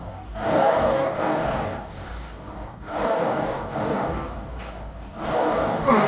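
Hard, rasping breaths from a lifter straining through Smith machine bench press reps, one long breath every two and a half seconds or so, with a short strained grunt that drops and rises in pitch near the end.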